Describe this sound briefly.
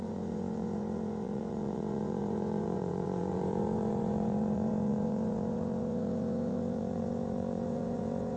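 Honda CB125R's single-cylinder engine through a LeoVince LV One Evo aftermarket exhaust, heard from the rider's seat.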